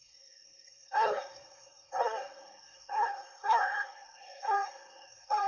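Black and tan coonhound barking: seven short loud barks about one a second, beginning about a second in.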